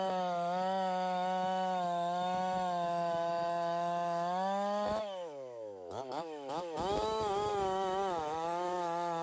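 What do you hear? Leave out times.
Echo two-stroke chainsaw with .325 chain cutting through a log at full throttle, the engine holding a steady high pitch under load.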